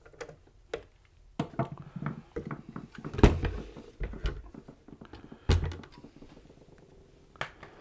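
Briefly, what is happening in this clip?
Screwdriver driving screws into the back cover of an Elmo ST 1200 projector, with faint scattered clicks and ticks.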